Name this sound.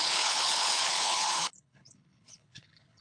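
power tool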